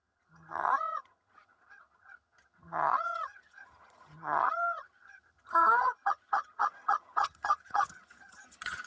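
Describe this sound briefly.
Canada goose calls blown by hunters to lure geese in.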